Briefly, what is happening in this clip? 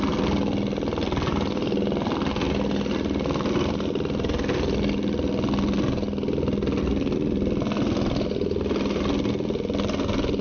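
Power hammer running without a break, its high-crown nylon-topped die rapidly striking a sheet-metal panel as the panel is shaped into a dome.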